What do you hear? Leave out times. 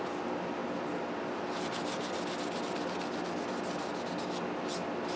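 Paper towel rubbing and wiping over a pocket knife's handle scales in a run of quick strokes, over a steady background hum.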